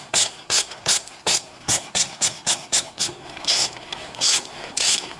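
A hand tool working in quick rasping strokes, about three a second, while a car speaker is fastened to its mounting bracket. In the second half the strokes become fewer and longer.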